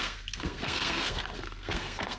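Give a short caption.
Crumpled brown kraft packing paper rustling and crinkling in bursts as a hand digs through a cardboard shipping box, with a few sharp knocks of cardboard boxes being handled.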